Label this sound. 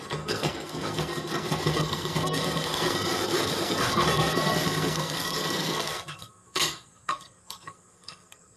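sewing machine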